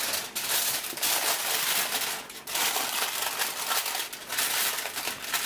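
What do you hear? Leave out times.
Aluminium foil crinkling and crackling as hands press and crimp it down over the rim of a bowl, with a few brief breaks.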